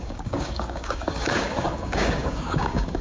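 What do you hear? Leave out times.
Cardboard box being opened by hand: clear packing tape peeled and torn off the flaps, with irregular knocks and rustles of cardboard being handled.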